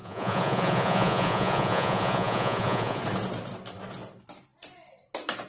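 Sewing machine running steadily while stitching a sleeve seam, then slowing to a stop about four seconds in, followed by a few short clicks.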